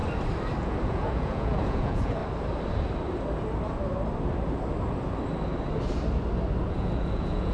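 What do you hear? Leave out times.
Steady wind rumble on the microphone mixed with tyre and city traffic noise while riding a Ninebot electric scooter along a street bike lane.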